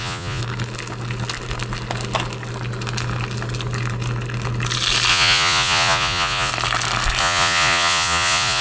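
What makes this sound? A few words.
frying egg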